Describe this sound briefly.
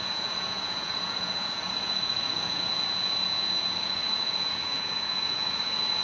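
Pet-chew food extrusion line running: a steady mechanical din from the extruder and its conveyors with a constant high whine.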